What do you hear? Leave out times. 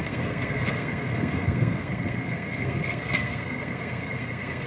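Combine harvester running steadily while cutting mustard, a dense engine and machinery noise with a high whine and scattered clicks.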